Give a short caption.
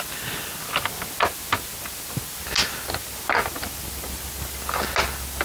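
Light clicks and taps of small hardware being handled and set in place.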